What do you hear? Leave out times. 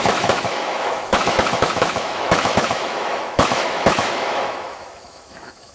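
Pistol fired in rapid strings of shots on a practical-shooting stage.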